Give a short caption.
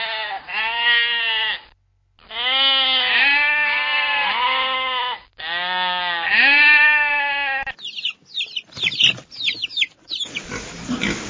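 Sheep bleating, a string of wavering calls one after another.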